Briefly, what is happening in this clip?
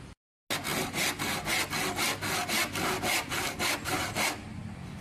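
Hand saw cutting through a green bamboo pole in quick, rhythmic back-and-forth strokes.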